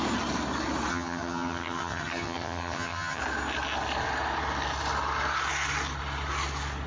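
Skateboard wheels rolling on rough asphalt, a steady gritty rumble with a few sharp clicks.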